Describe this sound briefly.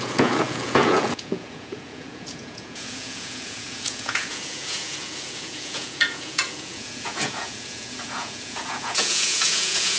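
Kitchen food-prep sounds across several cuts: clicks and knocks of handling and cutting food on a wooden board, a salad spinner being worked with a dense rattle, and hissing.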